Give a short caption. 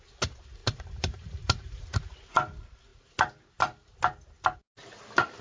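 A knife or cleaver chopping on a wooden board.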